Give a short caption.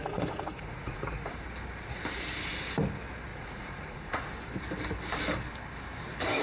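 Handling noise on a wooden work surface: a few sharp knocks.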